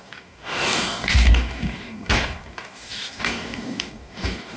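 Handling of a disassembled cordless impact driver: a few scattered sharp clicks and a soft knock as the plastic housing and the motor and switch assembly are lifted apart, with light rustling between.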